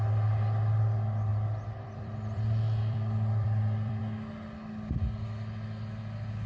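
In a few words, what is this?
tractor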